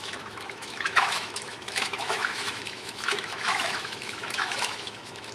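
Hands working a duck skin in a basin of soapy water, scraping and rinsing fat and blood out of it: irregular small splashes and trickles of water.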